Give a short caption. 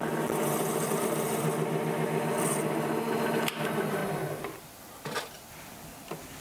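Mini lathe running steadily, its motor and drive giving a steady whine, while a pointed carbide tool widens the V-groove in a turned brass pulley.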